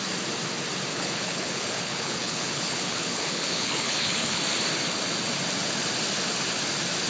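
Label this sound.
rain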